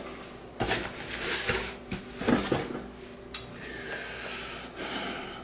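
Boxed action figures in cardboard packaging being handled: a box slid out of a stack and lifted, with soft scrapes and rustles and a sharp tap about three and a half seconds in.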